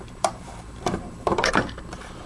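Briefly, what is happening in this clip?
Handling of a clear plastic trail camera case and its pipe: a few scattered plastic clicks and knocks.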